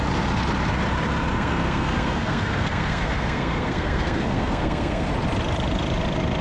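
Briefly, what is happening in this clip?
Go-kart engine running hard, its pitch climbing in long rises as it accelerates down the straights and falling back into the corners, several times, over a steady rush of wind noise.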